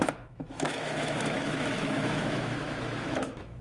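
A few clicks as the lid of a countertop food processor is fitted, then its motor runs steadily for about two and a half seconds, chopping diced onion and green pepper down to a purée, and stops shortly before the end.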